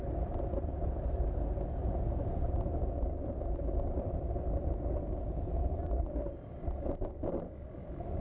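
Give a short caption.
Steady wind rumble and road noise on a bicycle-mounted GoPro during a ride along city streets, with light car traffic.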